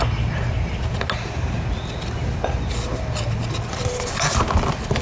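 Wax being rubbed onto the top surface of a scooter ramp: quiet rubbing and scraping, with two sharp taps about a second in and again near the end.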